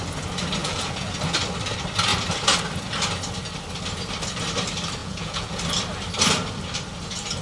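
Train of narrow-gauge steel tipping skip wagons rolling along the rails, wheels and couplings rattling and clanking irregularly, with a sharper knock about six seconds in. A steady low engine drone from the hauling locomotive runs beneath.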